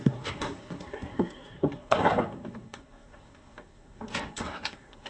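A door being handled: clicks and knocks, with a heavy thunk about one and a half seconds in and a few lighter knocks near the end.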